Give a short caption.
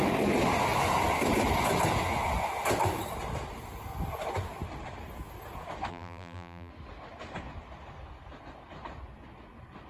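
N700A Shinkansen train pulling out of the station alongside the platform.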